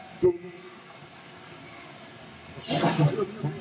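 Podium microphone in a pause: a sharp click about half a second in, then low room noise, and a short muffled rustle or breath on the microphone about three seconds in.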